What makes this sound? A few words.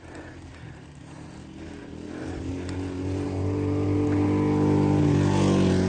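motor vehicle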